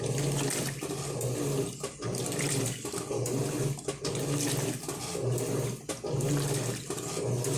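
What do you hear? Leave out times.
Electrolux LM08 8 kg top-loading washing machine agitating a wet load.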